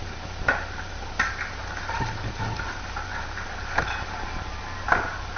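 Steady low hum with a handful of short, sharp clicks scattered irregularly through it.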